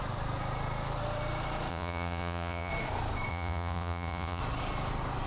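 Motorcycle engine running steadily in third gear at low road speed, with a constant low rumble of road and wind noise.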